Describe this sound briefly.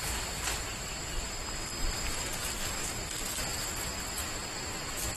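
Insects droning steadily at a high pitch, with faint crinkles and ticks of a food wrapper being handled.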